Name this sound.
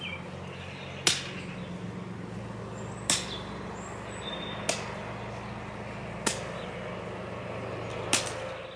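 garden tool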